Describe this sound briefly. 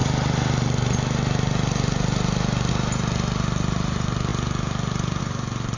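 Small single-cylinder-style engine of a homemade garden tractor running steadily under load while plowing snow, breathing through a homemade muffler, with a fast throbbing beat.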